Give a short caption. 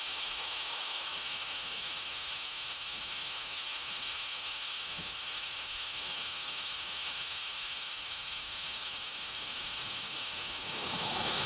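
Narrow-gauge steam locomotive hissing steam steadily.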